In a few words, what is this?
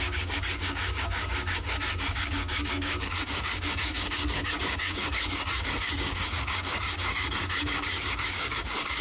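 sandpaper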